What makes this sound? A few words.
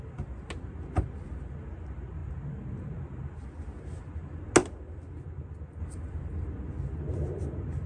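ratchet wrench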